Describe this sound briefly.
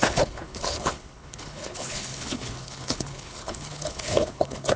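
Woven plastic sack and the plastic bags inside it rustling and crinkling as the sack's tie is undone and it is pulled open.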